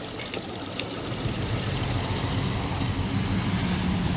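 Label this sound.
car engine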